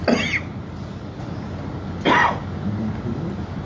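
A person coughing twice: a sharp, loud cough about a third of a second in, then a second, weaker one a couple of seconds later.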